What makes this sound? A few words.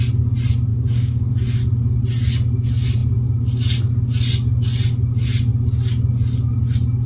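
safety razor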